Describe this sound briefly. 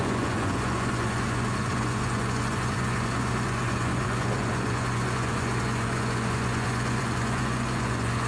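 Heavy diesel engine of a Sinotruk HOWO dump truck running steadily while its hydraulic hoist raises the loaded tipper bed.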